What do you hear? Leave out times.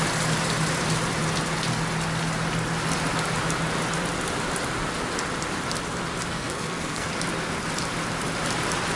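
Steady hard rain pouring onto pavement and puddles.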